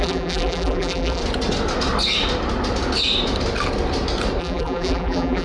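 A person biting and chewing a crispy cheese quesadilla close to the microphone: faint mouth clicks, with two short louder crunches about one and a half and two and a half seconds in.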